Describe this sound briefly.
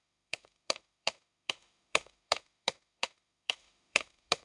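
Hammer driving nails through a canvas painting into a tree trunk.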